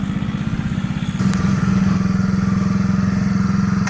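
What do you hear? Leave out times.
Pit bike's small single-cylinder engine idling steadily with an even, rapid firing beat.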